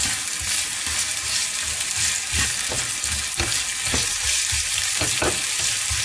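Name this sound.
frying onions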